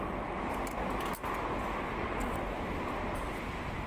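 A Nankai Main Line train running past the station: a broad rumble that swells, holds, and starts to fade near the end.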